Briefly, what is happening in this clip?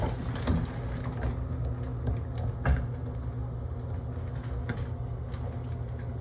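Scattered clicks and knocks as tools and faucet parts are handled around a plastic bucket in a bathtub.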